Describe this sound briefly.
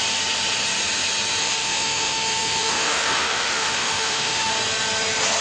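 Hydraulic vertical textile baler running as its ram presses the load down into the baling chamber.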